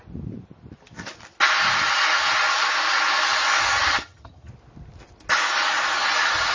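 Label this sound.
steam cleaner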